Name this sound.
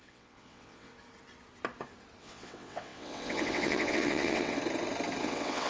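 power drill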